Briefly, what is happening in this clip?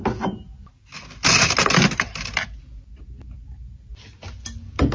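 Drinkware and straws being handled and set down in a plastic basket.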